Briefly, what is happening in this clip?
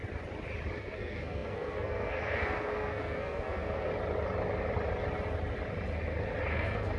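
Helicopter hovering.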